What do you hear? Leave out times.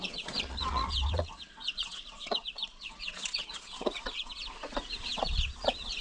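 A flock of baby chicks peeping in a dense, continuous high-pitched chorus.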